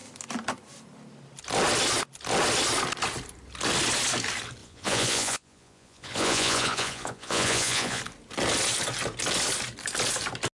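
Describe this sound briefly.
Slime being pulled up through a wire cooling rack and worked by hand, crackling and popping as trapped air bursts out.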